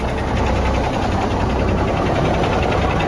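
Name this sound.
diesel engine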